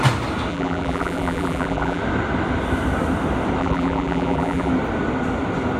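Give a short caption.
Bombardier R179 subway car running between stations, heard from inside the car.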